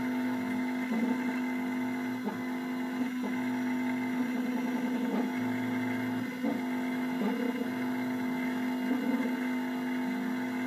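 ART series CNC engraving machine's spindle and cutter milling a flat metal plate: a steady machine whine, marked by short clicks every second or two.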